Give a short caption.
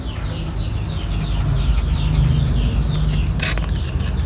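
Small birds twittering in quick, short falling chirps over a steady low hum.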